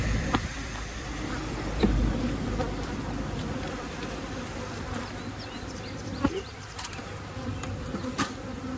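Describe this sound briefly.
Honey bees buzzing in a steady hum around an opened hive, with a few sharp knocks and clicks of hive parts being handled with a hive tool.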